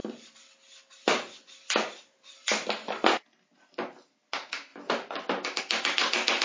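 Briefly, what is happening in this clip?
Soft-faced mallet tapping a chisel mortiser's metal vise jaw onto its steel guide rods. A few single blows come first.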